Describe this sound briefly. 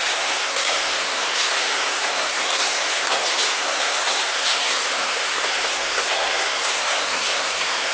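Steady rain falling on a shallow puddle and wet maple leaves: an even hiss with many scattered, sharper drop splashes and ticks.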